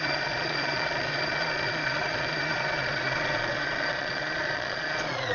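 Electric stand mixer whisking egg whites at high speed, its motor running with a steady whine. About five seconds in it is switched off, and the whine falls in pitch as the motor winds down.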